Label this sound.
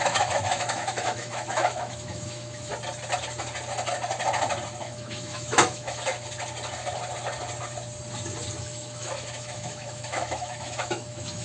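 tap water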